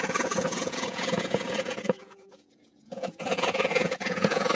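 Bench-mounted power tool cutting a small pine board, a steady motor hum under the noise of the cut. It runs for about two seconds, stops for about a second, then starts again.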